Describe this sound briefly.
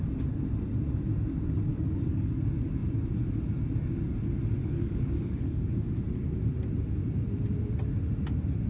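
Steady low rumble of engine and airflow noise inside the cabin of an Airbus A330-300 descending on approach to land.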